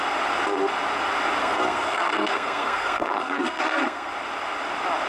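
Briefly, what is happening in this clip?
RadioShack 20-125 radio run as a ghost box, sweeping continuously through stations: a steady static hiss broken by clicks and clipped fragments of broadcast voices.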